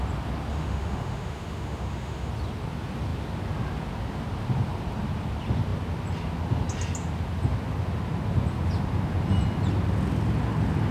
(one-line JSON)
{"title": "Grüntaler Straße, Soldiner Kiez, Wedding, Berlin, Deutschland - Grüntaler Straße 57a, Berlin - Soldiner Kiez' quiet corner next to Prenzlauer Berg", "date": "2012-10-04 16:18:00", "description": "Grüntaler Straße 57a, Berlin - Soldiner Kiez' quiet corner next to Prenzlauer Berg. Besides faint noises from an allotment colony there are only some passers-by to be heard and the S-Bahn (urban railway) at regular intervals.\n[I used the Hi-MD-recorder Sony MZ-NH900 with external microphone Beyerdynamic MCE 82]\nGrüntaler Straße 57a, Berlin - Eine stille Ecke im Soldiner Kiez in direkter Nachbarschaft zum Prenzlauer Berg. Außer gedämpften Arbeitsgeräuschen aus der nahen Kleingartenkolonie sind hier nur gelegentlich Passanten zu hören, und natürlich die S-Bahn in regelmäßigen Abständen.\n[Aufgenommen mit Hi-MD-recorder Sony MZ-NH900 und externem Mikrophon Beyerdynamic MCE 82]", "latitude": "52.56", "longitude": "13.40", "altitude": "45", "timezone": "Europe/Berlin"}